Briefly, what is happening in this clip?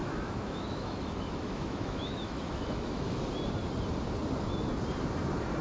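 Surf washing on the beach under steady wind buffeting the microphone, with a few faint short high chirps scattered through.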